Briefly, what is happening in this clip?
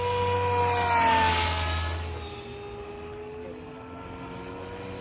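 Protos 500 electric RC helicopter flying: its rotor and motor whine glides up and down in pitch.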